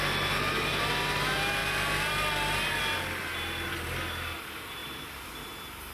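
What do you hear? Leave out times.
Hitachi ZW40 wheel loader running under load with a whine that rises in pitch.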